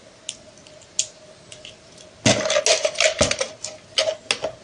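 Plastic snap-fit clips of a gamepad's shell clicking and cracking as the halves are pried apart with a flat screwdriver. The sharp snaps and knocks come in a quick run starting about halfway through.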